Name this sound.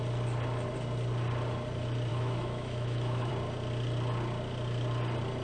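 oil pump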